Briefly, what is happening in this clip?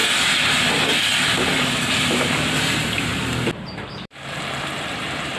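Chicken pieces sizzling in their juices in a metal pot, a steady hiss with occasional knocks and scrapes of a spatula stirring against the pot.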